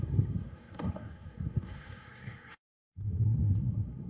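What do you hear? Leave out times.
A car door is worked by hand, with several clicks and thumps. After a sudden break, the steady low rumble of the car driving on a dirt road is heard from inside the cabin.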